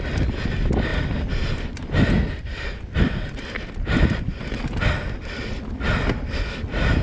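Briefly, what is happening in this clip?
Mountain bike ridden fast down a dry dirt trail: tyres running over dirt and the bike clattering over bumps in a stream of irregular knocks, with wind noise on the microphone.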